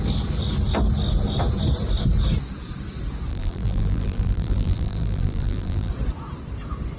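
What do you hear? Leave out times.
Crickets chirring steadily in a high, finely pulsing trill.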